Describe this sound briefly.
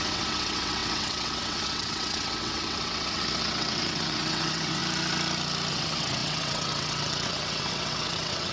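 Captain 25 hp compact tractor's diesel engine running steadily while it pulls a rotavator tilling orchard soil.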